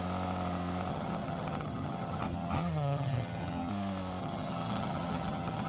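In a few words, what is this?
model boat engine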